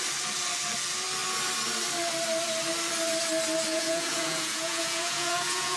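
An electric power tool's motor running steadily with a whine whose pitch wavers slightly.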